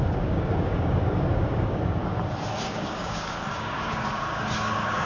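A car driving along a road: a steady low rumble of engine and tyres, with a hiss of road noise building about halfway through.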